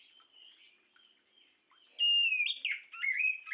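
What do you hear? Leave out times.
Oriental magpie-robin (kacer) singing.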